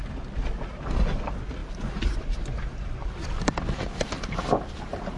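Four-wheel drive driving over a rough dirt track, heard inside the cab: a heavy low rumble of engine and tyres with wind noise, and sharp rattles and knocks about three and a half to four and a half seconds in.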